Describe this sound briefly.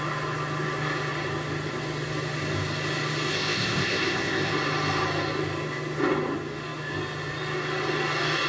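Onboard camera audio from a tumbling, spent Space Shuttle solid rocket booster after separation: a steady low hum under a rushing hiss.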